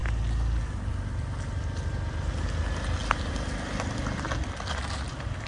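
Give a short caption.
Volvo XC90 on 33x12.50 off-road tyres rolling slowly at low engine speed, a steady low rumble, with scattered clicks and crunches of the chunky tread over grit and broken pavement.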